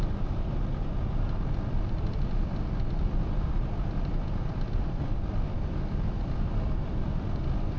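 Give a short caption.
Steady engine and road noise heard from inside the cabin of a moving Airlink bus.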